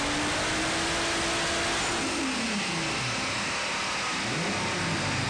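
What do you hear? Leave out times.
Turbocharged 3.2 VR6 engine on a dyno, pulled through the gears at full throttle.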